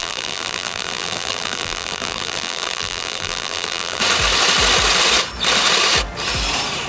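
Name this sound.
power drill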